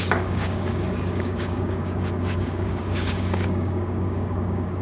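TIG welding at 150 amps: a steady low hum from the arc and welding machine, with scattered light clicks.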